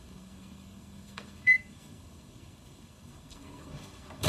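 Microwave oven running with a faint steady hum, its keypad giving one short beep a little under two seconds in; a loud clunk near the end.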